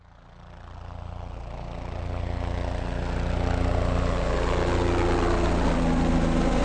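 An engine running steadily with a low, fast pulsing, fading in from silence and growing louder over the first few seconds.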